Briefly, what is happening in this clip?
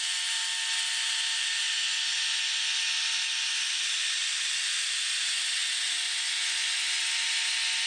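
Porter-Cable router running steadily at full speed, its bit cutting a circular hole through oak plywood. A constant high whine with a few steady tones under a dense cutting hiss.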